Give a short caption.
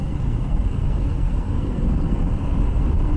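Car driving, heard from inside the cabin: a steady low rumble of tyres and engine.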